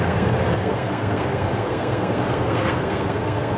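Steady fan-like whooshing noise with a faint low hum beneath it.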